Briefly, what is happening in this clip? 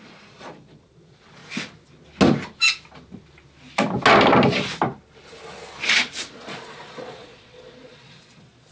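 Pencil scratching as a line is traced along the underside of a wooden cap rail, among scattered knocks and rubbing of wood and clamps being handled.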